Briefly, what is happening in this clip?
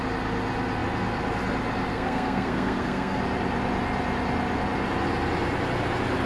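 Ikarus 280 articulated bus heard from inside while driving, its diesel engine climbing in pitch under the ZF Ecomat automatic gearbox.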